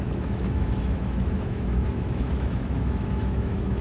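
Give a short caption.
Cabin noise inside an Airbus A350-900 rolling along the runway: a steady rumble from the engines and wheels, with a constant hum above it.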